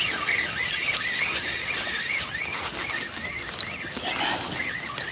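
Small birds chirping: a continuous wavering warble, with short high chirps joining in about two-thirds of the way through.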